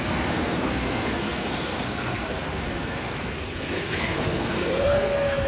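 Small ocean waves breaking and washing up a sandy beach, a steady rush of surf, with some wind on the microphone. Near the end a voice calls out in one long drawn-out note.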